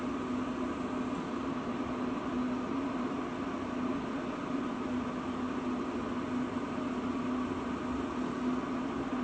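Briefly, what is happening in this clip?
Small handheld jet torch burning steadily.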